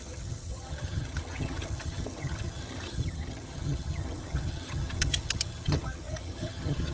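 Mountain bike riding down a dirt singletrack: a steady low rumble with irregular thumps and rattles as the bike rolls over the bumpy trail. A quick run of sharp clicks comes about five and a half seconds in.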